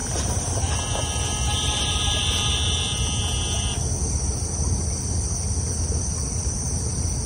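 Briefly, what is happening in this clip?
Steady high-pitched chorus of crickets and other insects.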